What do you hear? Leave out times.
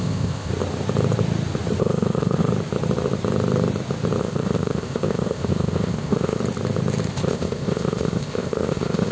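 Nursing mother cat purring steadily and continuously as her newborn kittens suckle.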